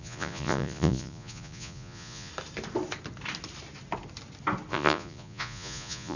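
Scattered light clicks and taps of playing cards being handled and set down on playmats, with brief faint voices in the background.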